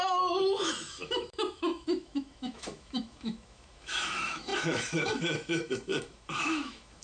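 A man and a woman laughing hard together: a high wavering laugh at first, then rhythmic bursts of laughter, about four a second, that die away and break out again twice.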